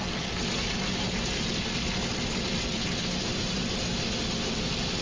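Commercial kitchen background noise: a steady rush over a low hum, the rush cutting off suddenly at the very end.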